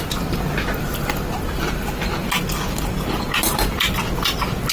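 A person chewing a mouthful while a metal spoon clicks and scrapes against the dish, with several sharp clicks in the second half.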